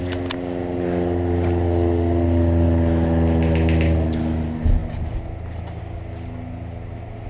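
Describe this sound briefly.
An engine running steadily.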